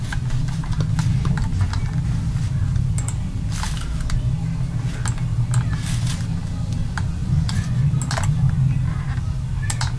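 Scattered single clicks of a computer mouse, picking letters one at a time at an irregular pace, over a steady low hum.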